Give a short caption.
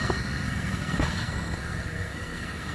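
A procession of large touring motorcycles riding past one after another at low revs, the engine sound swelling each time a bike passes close.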